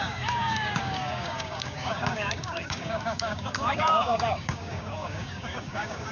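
A volleyball being struck by players' hands and forearms during an outdoor rally: several sharp smacks, the loudest near the end, amid shouts and chatter from players and onlookers.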